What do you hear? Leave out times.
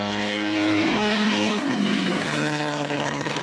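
Radio-controlled T-28 Trojan model airplane's motor and propeller running in flight.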